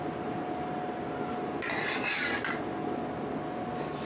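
A long metal spoon scraping and clinking in a small stainless steel pot as chile verde sauce is scooped out, with a burst of clatter near the middle, over a steady faint hum.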